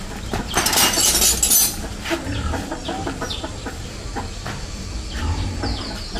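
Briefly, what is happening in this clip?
Birds calling in short, high, falling chirps, repeated many times.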